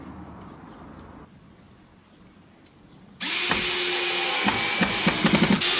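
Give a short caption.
Cordless drill driving a screw into a wooden sign.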